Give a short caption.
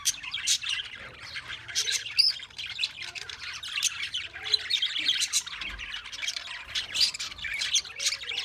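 A flock of budgerigars in an aviary chattering without a break: a dense mix of fast chirps, warbles and harsh squawks from many birds at once.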